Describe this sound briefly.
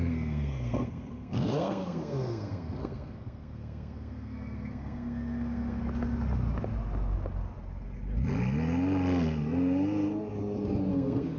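Ferrari 488 GTB's 3.9-litre twin-turbo V8 exhaust.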